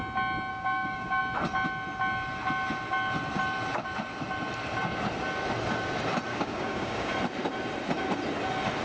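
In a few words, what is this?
crossing bell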